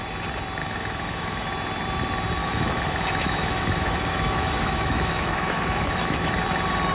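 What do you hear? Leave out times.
Petrol engine of a 7.25-inch gauge miniature T Class locomotive running under load as the train pulls away.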